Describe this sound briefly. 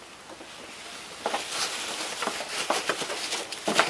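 Ferrets scrabbling and burrowing through shredded paper bedding in a wire cage.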